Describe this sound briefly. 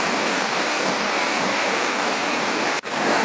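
Heavy monsoon rain pouring down in a steady, dense hiss.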